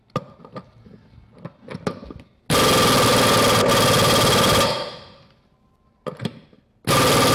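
Air impact wrench hammering lug bolts tight on a 1964 VW Beetle wheel. It runs in two bursts, a long one of about two seconds and a shorter one near the end, with a few light knocks between them as the socket is moved to the next bolt.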